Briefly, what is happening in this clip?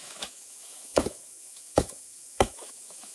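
Machete chopping at the base of a plant among dry brush.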